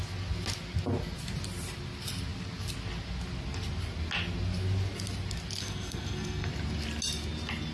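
Scattered light clicks and taps as a balut egg is handled and its shell picked apart by hand, with a few sharper knocks.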